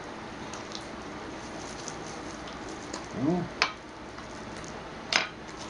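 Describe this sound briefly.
Close-up eating of raw cucumber spears.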